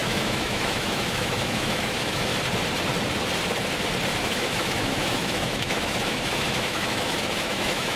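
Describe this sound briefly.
Heavy rain falling steadily, with the hiss of a car driving on a wet road: an even, unbroken wash of noise.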